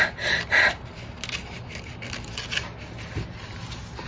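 A woman panting in quick, breathy huffs, acting out being out of breath, twice in the first second. After that only faint rustling, with one short sharp sound near the end.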